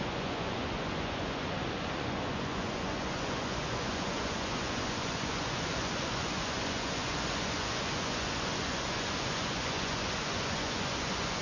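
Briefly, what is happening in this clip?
Heavy rain and rushing water making a loud, steady rush with no breaks.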